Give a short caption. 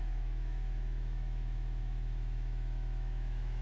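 Steady 40 Hz test tone played loud through two Bomber Bicho Papao 15-inch subwoofers in a dual slot-ported box, held at one pitch. The amplifier is being pushed hard at a frequency where the system's impedance falls below 2 ohms.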